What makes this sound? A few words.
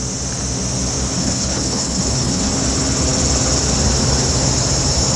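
insects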